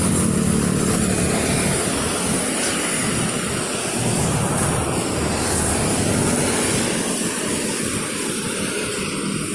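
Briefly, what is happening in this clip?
Road traffic on a city street.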